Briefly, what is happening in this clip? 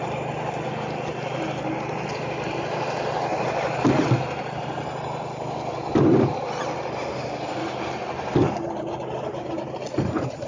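Electric motor and geared drivetrain of a scale RC crawler running steadily, heard through a camera mounted on its bonnet. Four sharp knocks break through as it bumps over the trail.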